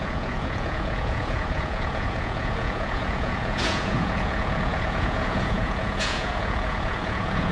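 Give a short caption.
Heavy diesel truck engine running at idle, with several short hisses of released compressed air from the truck's air brakes.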